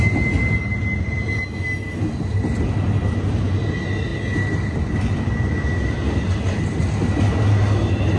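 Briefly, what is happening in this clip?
Double-stack intermodal freight cars rolling past on curved track: a steady low rumble of wheels on rail.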